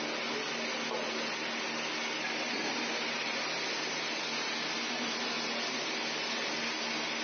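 Steady hiss and hum of a motor-driven machine running without a break, with a faint tap about half a second in.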